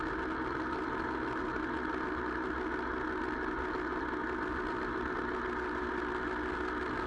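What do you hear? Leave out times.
Motorcycle engine running steadily at an even cruising speed, with a constant pitch throughout.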